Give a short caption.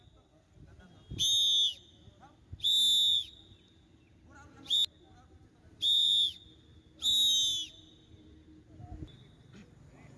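A whistle blown in about twenty short, high blasts to pace the group's exercise repetitions.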